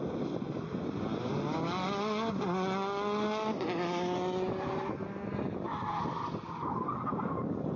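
Rally car engine revving hard as it accelerates, with the pitch climbing through the gears and two upshifts about two and a half and four seconds in. A brief tyre squeal follows about six seconds in.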